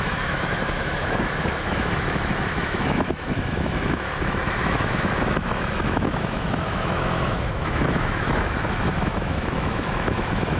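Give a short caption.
KTM 390 Duke's single-cylinder engine running steadily while the bike is ridden along a road, mixed with wind rush on the microphone.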